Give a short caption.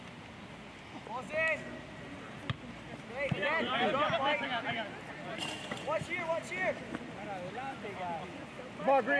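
Shouting voices of soccer players and sideline spectators calling during live play on an open field.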